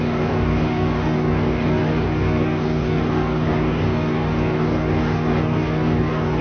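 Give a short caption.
Belt-driven Frick circular sawmill running steadily, its large blade spinning.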